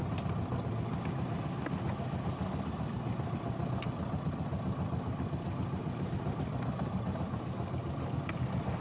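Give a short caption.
Small fishing boat's engine running steadily, with a few faint clicks scattered through.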